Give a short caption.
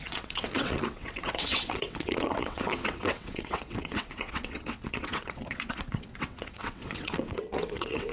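Close-miked chewing of raw carabinero shrimp: a dense, irregular run of wet mouth clicks and crunches.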